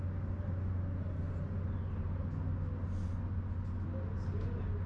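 A steady low machine hum, unchanging throughout, with faint voices murmuring in the background.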